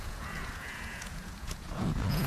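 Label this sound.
woodland ambience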